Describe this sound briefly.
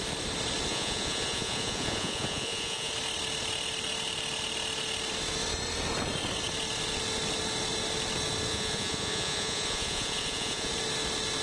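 Trex 450-clone RC helicopter's electric motor and rotor heard from a camera mounted on the helicopter: a steady high whine over rotor and wind noise.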